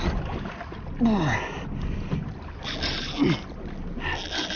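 Wind and water noise aboard a small fishing boat while an angler cranks a conventional reel against a fish. There are short, strained grunts about a second in and again past three seconds, and a wash of noise grows louder near the end.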